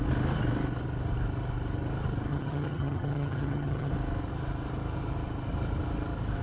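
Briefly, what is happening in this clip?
Royal Enfield Himalayan's single-cylinder engine running steadily as it rides a sandy dirt track.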